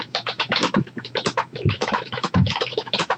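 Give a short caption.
Typing on a computer keyboard: rapid, irregular key clicks with short pauses between runs.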